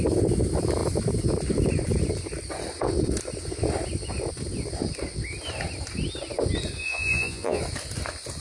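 Cattle hooves clopping and scuffing on concrete slabs as cows walk across one after another, with a few sharper knocks about two and a half seconds in and near the end.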